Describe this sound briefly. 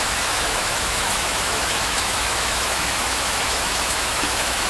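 Steady rain: an even hiss with a few faint, scattered drop ticks.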